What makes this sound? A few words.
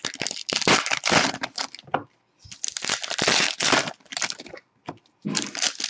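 foil wrapper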